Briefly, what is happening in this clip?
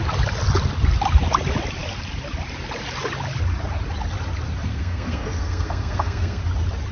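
Wind rumbling on a phone microphone at a lakeshore, with scattered light crackles and the soft lapping of small waves on the shore.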